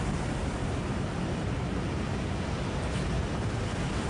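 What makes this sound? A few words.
ocean surf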